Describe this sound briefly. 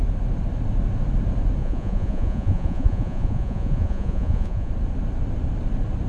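Steady low engine and road rumble of a moving vehicle, with a low hum and a faint high whine over it.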